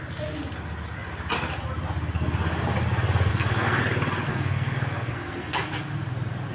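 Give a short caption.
A motor vehicle passing by.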